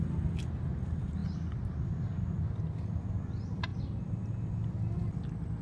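Outdoor ambience of a bird calling over and over, a short high sweeping call about once a second, over a steady low hum. Two sharp clicks come in, one near the start and one about three and a half seconds in.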